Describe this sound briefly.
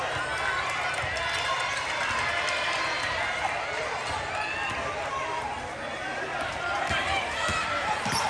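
Gym crowd voices and shouts during a basketball game.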